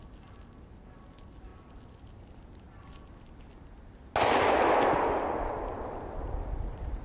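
A single shotgun shot about four seconds in, its report dying away through the woods over about three seconds.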